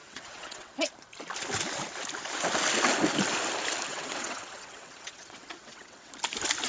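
Seals splashing in the water as they dive and surface: a long rush of splashing from about one and a half seconds in, dying away, then rising again near the end. A brief sharp sound about a second in.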